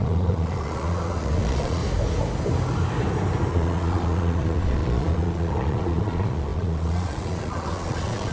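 Steady low rumbling of the Studio Tram Tour ride in the Catastrophe Canyon show scene, with no clear single event.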